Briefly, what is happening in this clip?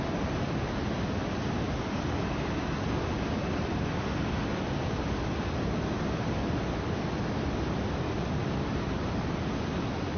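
Airbus A330-300 airliner on final approach to landing.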